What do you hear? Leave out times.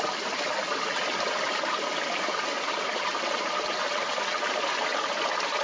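Shallow mountain stream trickling steadily over stones, its flow low from drought.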